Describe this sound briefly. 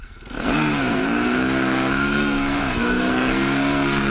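Yamaha enduro motorcycle engine revving up and down under hard throttle.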